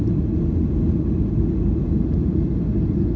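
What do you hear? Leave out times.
Cabin noise inside a Boeing 737-800 taxiing: a steady low rumble from its CFM56-7B engines at taxi thrust, with no spool-up.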